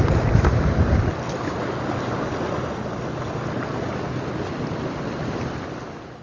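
Wind buffeting the microphone over the wash of the sea against a rocky shore. The heavy low wind rumble drops away about a second in, leaving a steady soft wash of water that fades out near the end.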